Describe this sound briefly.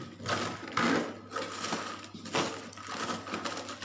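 Plastic bags rustling and crinkling and crushed ice crunching and scraping as frozen fish packs are dug out of an ice-filled styrofoam box, in irregular bursts with occasional knocks.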